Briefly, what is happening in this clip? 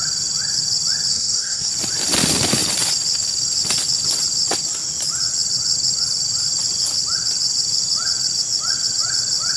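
Steady, high-pitched insect chorus with a fast pulse.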